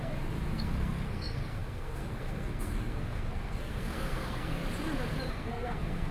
walking In the Street, Traffic Sound, Motorcycle Sound, Clammy cloudy, Binaural recordings, Zoom H4n+ Soundman OKM II
Taipei City, Taiwan, 10 February 2014, 15:25